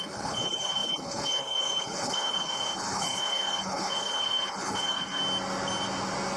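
Link-Belt RTC-80100 rough-terrain crane running, with its high-pitched warning alarm beeping a little more than once a second until it stops about five and a half seconds in.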